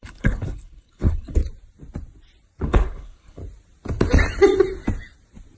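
Irregular soft thumps and knocks as a kitten hops and pounces on a bed, with a cluster of louder thumps about four and a half seconds in.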